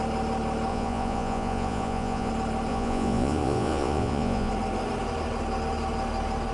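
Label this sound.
diesel engine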